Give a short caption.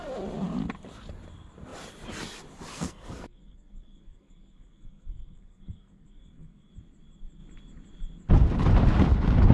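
Strong wind gusting against a tent.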